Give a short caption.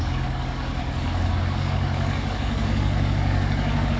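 Diesel engine of a Hyundai dump truck running as the truck drives up and passes close by, growing louder as it nears.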